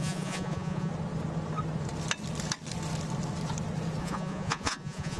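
A steady low mechanical hum with a few sharp metallic clicks while a trailer is being raised on a jack.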